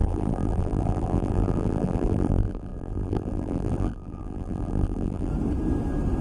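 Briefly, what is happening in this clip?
Outdoor background noise of distant traffic.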